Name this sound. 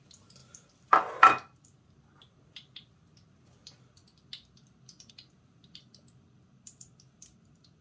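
plate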